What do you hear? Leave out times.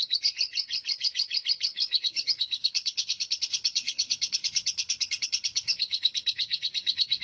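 Fischer's lovebird singing its long 'ngekek' chatter.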